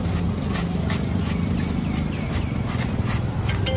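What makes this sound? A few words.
fruit peeler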